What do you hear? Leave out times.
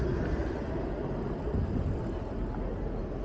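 A Toronto streetcar (Flexity Outlook) passing close by on its tracks.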